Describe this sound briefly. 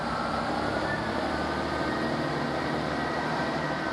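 Great Western Railway Class 165 and Class 166 Turbo diesel multiple units running past, their underfloor diesel engines giving a steady drone of several pitches.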